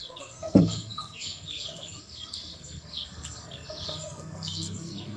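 Small birds chirping repeatedly, short quick high chirps throughout, with a single sharp knock about a second in.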